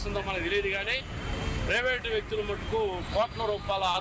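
A person speaking over a steady low hum of road traffic.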